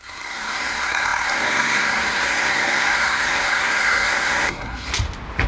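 Plunge-cut track saw running along a guide rail through a sheet board: the motor spins up with a rising whine, holds steady through the cut, then stops abruptly, followed by two sharp knocks.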